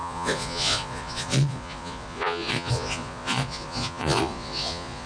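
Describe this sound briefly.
A pointed metal tool scraping and picking at gritty bonsai soil in a clay pot: irregular scratches and crunchy clicks, with a few louder knocks.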